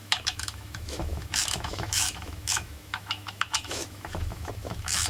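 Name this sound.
ratchet wrench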